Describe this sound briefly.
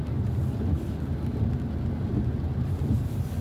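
Steady low rumble of engine and road noise heard from inside a vehicle's cabin, moving slowly in traffic on a wet road. Two brief hisses rise above it.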